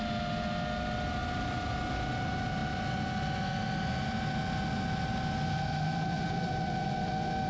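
FPV quadcopter's electric motors and propellers whining steadily in flight, the pitch shifting only slightly, over a low rushing noise.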